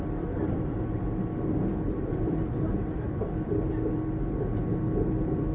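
Running sound from inside a JR 455 series express-type electric train at steady speed: a continuous rumble of wheels on rail, with the steady hum of its DC traction motors and gears holding one pitch.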